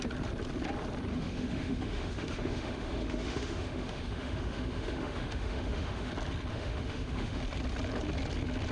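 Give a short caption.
Mountain bike descending a leaf-covered dirt singletrack: a steady rush of tyres and wind noise with a constant low hum.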